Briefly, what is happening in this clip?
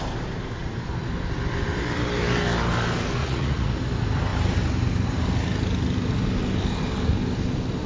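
Multirotor drone's propellers humming steadily, a low droning buzz made of several pitches.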